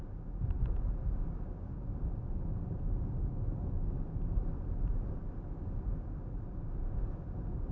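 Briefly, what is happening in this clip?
A car driving along: a steady low rumble of road and engine noise.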